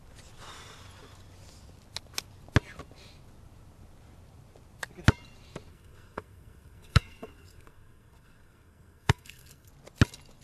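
Basketball being dribbled, passed and caught on a concrete outdoor court: a string of sharp, irregular smacks.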